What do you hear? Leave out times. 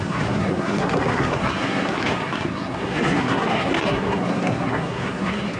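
Seawater sloshing and splashing right at a camera held at the water's surface, with irregular louder splashes from a swimming Newfoundland dog and a man in a wetsuit. A faint steady low hum runs underneath.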